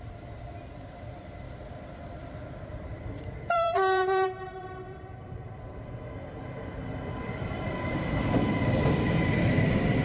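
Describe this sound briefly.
Siemens EuroSprinter ES64F4 electric locomotive approaching and passing.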